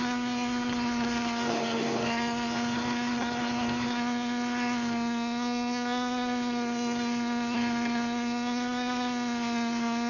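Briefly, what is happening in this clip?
Brushless motors and propellers of a DJI F330 quadcopter whining in flight, heard on the aircraft's own camera.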